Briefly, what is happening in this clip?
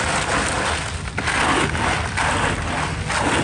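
Ice cubes churning and clattering in a large drum of iced watermelon drink as it is stirred with a long plastic ladle, over a steady low rumble of traffic.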